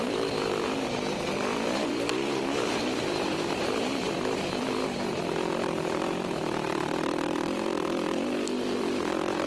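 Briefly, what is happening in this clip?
Race quad (ATV) engine heard on board at racing speed, its revs rising and falling over and over as the rider accelerates and backs off through the corners, over a steady rush of wind and track noise.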